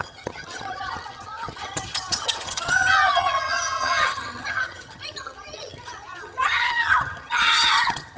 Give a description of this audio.
Children playing football in their school : l'école du Neufbois.